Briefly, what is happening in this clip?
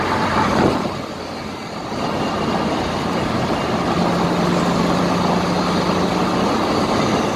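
Steady road and tyre noise with the car's engine running, heard from inside the cabin at highway speed.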